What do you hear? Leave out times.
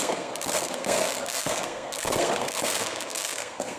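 Aerial fireworks display.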